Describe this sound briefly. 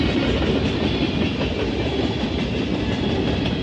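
Canadian Pacific freight train's cars rolling steadily past close by, wheels clattering over the rail joints.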